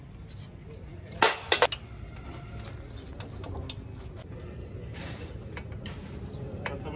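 Metal clinking as a socket wrench and bolts work against a cast transmission housing: three sharp clinks close together about a second in, then lighter scattered clicks and taps over a steady low hum.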